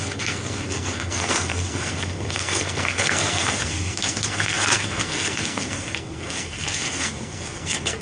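Thin black plastic bag rustling and crinkling as it is untied and slid off a telescopic fishing rod, with irregular small clicks of handling.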